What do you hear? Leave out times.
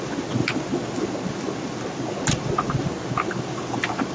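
Computer keyboard being typed on: a handful of faint, separate key clicks at uneven spacing, a short word's worth of keystrokes.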